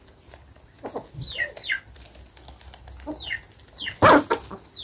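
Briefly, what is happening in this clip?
Free-range chickens clucking now and then.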